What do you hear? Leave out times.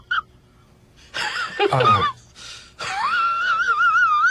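A person's voice making non-word sounds: a few short gasps.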